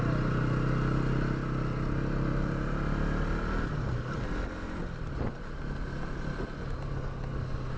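Bajaj Pulsar NS200's single-cylinder engine running while the motorcycle is ridden, a steady note that drops away about three and a half seconds in.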